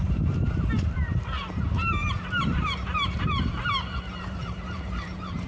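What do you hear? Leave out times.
A flock of birds calling.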